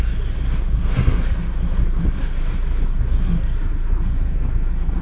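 Steady low rumble of a Genesis SUV heard from inside the cabin: engine and road noise as the car is driven.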